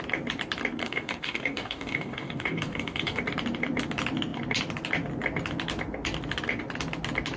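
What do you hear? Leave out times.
Steady, fast typing on a Tofu60 60% mechanical keyboard, o-ring mounted, with lubed and filmed Gateron CJ linear switches.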